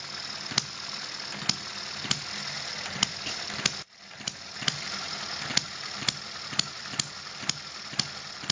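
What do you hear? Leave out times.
M91 vertical single-cylinder four-stroke hit-and-miss model engine running fully warmed up, with the head hot.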